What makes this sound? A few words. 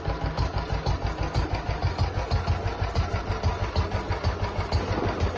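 stationary engine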